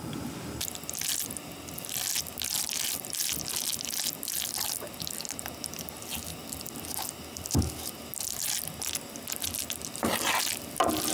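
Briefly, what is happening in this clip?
Rice soaked in spicy ramen broth being mixed with canned tuna in a pot with a spoon: wet, sticky squishing and stirring, with the spoon scraping the pot.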